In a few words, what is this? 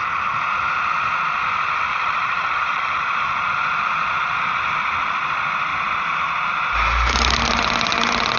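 jackhammer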